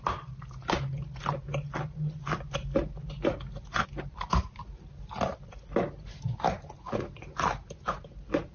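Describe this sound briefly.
Close-miked biting and chewing of a wet block of chalk: dense, irregular crunches and crackles with soft wet mouth sounds, over a steady low hum.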